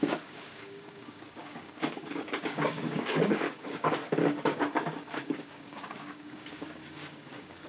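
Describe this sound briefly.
Fingers handling a small cardboard box, picking and scraping at its sealed edges and flaps: irregular light scratches, taps and rustles of card.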